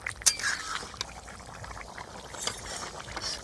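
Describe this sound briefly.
A flat metal spatula stirring a bubbling fish and spinach curry in a metal wok, scraping and clinking against the pan while the thick liquid sloshes.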